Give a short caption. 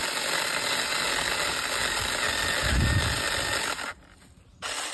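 A cordless 6-inch mini chainsaw running, its electric motor and chain cutting into a small trunk, with a few heavier knocks along the way.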